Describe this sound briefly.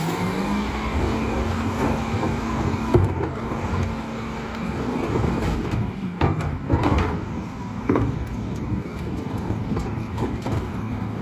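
Rear-loader garbage truck idling while plastic trash carts are tipped into its hopper, with scattered knocks and bangs of the carts and lids against the truck.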